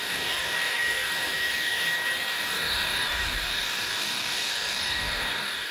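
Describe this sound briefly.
Halo Capsule cordless stick vacuum running steadily with a high whine while its floor head sucks up loose dry debris from a tiled floor.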